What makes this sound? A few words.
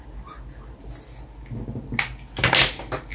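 marker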